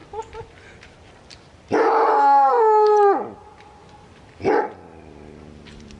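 Trapped coyote giving one long howling yelp, about a second and a half, that steps down in pitch and trails off, then a single short bark a second later.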